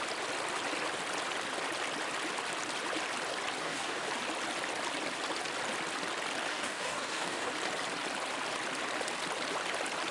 Unnamed Road, Oestrich-Winkel, Deutschland - Äpfelbach - Taunus
Plätschern des Äpfelbach im Taunus - Hinterwald
Oestrich-Winkel, Germany, 20 January 2019, 13:20